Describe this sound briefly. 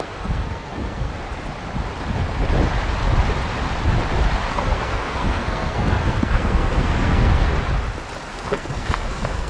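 Wind buffeting the microphone over the rush of a fast, shallow mountain creek.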